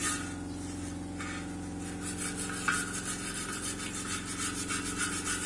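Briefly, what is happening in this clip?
Hand scrubbing of rust off the inside of a steel motorbike spoke-wheel rim.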